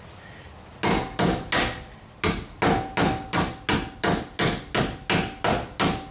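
Hammer blows driving a new axle seal into the end of a Ford 8.8 rear axle housing: a steady train of sharp strikes, about three a second with a brief pause after the first three, each with a short metallic ring. The strikes start about half a second in.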